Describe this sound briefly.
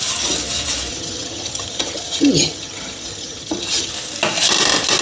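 Wooden spatula scraping and tapping in a frying pan as bread slices are pushed around.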